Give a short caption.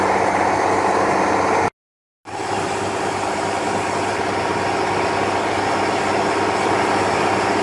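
A boat's engine running steadily under way, with water rushing and spraying past the hull.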